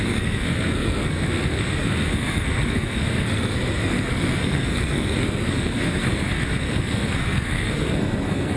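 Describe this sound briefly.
Loud, steady rush of wind buffeting a helmet-mounted action camera's microphone while riding a Yamaha Ténéré motorcycle at a steady speed, with the motorcycle's engine and tyre noise underneath.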